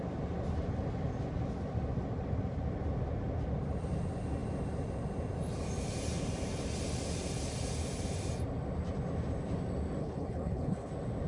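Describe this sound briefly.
EMD diesel-electric locomotive running steadily as it pulls away, heard from the cab side window.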